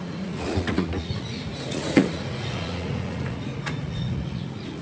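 Pull-out kitchen drawers with steel wire baskets sliding shut on their runners. A sharp knock about two seconds in is the loudest sound, and a lighter click comes near four seconds.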